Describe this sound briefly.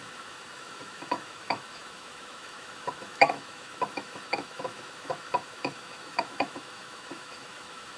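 Wooden chopsticks clicking and tapping against a ceramic plate and each other while picking at soft canned fish in sauce: irregular sharp clicks.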